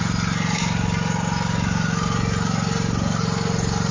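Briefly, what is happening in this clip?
Small single-cylinder air-cooled gasoline engine of a mini excavator idling steadily at a high idle even with the throttle at its lowest setting: the throttle cable is fouling the throttle lever so the engine cannot idle down.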